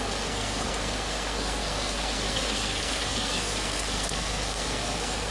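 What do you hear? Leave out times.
Steady outdoor background hiss.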